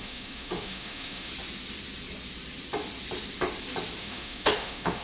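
Chopped onions sizzling in oil in a frying pan as a wooden spatula stirs them, with a steady hiss and scattered sharp taps and scrapes of the spatula on the pan, most of them after about three seconds.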